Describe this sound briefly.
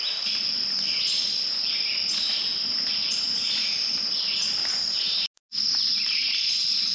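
Steady high-pitched insect drone with birds chirping and singing over it in woodland.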